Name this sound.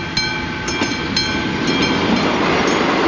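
crossing bell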